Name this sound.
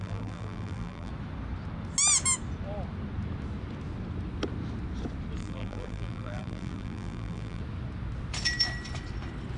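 squeal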